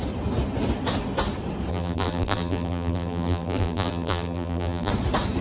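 Indian Railways passenger coaches rolling past with a steady low rumble. Their wheels clack over the rail joints in quick pairs, about one pair a second.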